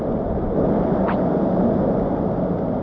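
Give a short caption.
Mountain stream rushing in white water down a cascade over granite slabs: a steady, unbroken rush.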